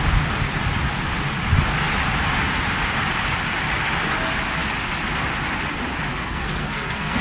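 Heavy rain falling steadily on pavement, a dense even hiss.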